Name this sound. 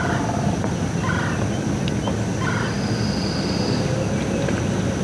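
golf club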